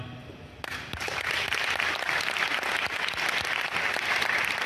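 The choir's last held chord fades away, then audience applause breaks out suddenly about a second in and keeps going steadily.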